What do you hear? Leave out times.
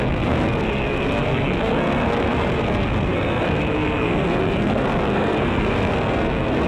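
Small FPV racing quadcopter's motors, picked up on board, their pitch rising and falling continually with the throttle through turns, under a loud steady hiss and a constant high tone.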